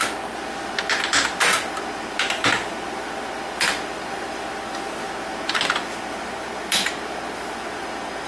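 Keys being struck on a TRS-80 Model 4 keyboard. The clicks come irregularly: a quick run in the first two seconds, then single strokes a second or two apart.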